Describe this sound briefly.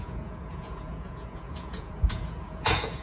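Spatula knocking and tapping against a stand mixer's metal bowl while scraping down the batter.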